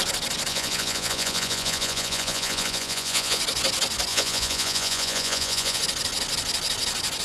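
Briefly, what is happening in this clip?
Super fine steel wool rubbed over the main blade of a Craftsman Barlow pocket knife in quick back-and-forth strokes, a steady scratchy hiss, polishing the blade after sanding to 600 grit.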